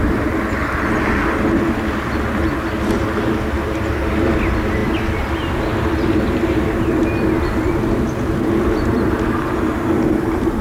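Steady outdoor rumble with a few short bird chirps scattered through it.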